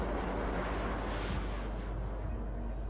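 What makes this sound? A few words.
model jet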